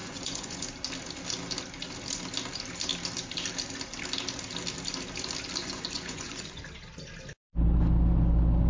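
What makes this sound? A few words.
water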